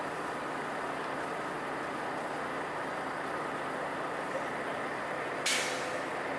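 Heavy truck engine running steadily, with one short, sharp hiss of released air from its air brakes about five seconds in.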